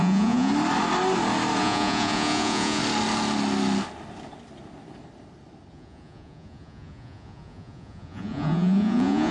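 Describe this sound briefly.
A 2002 Lincoln Town Car's 4.6-litre V8 running through an off-road H-pipe exhaust with no catalytic converters.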